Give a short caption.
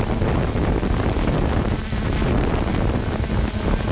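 A motor running steadily, heard as a constant drone under loud wind noise on the microphone.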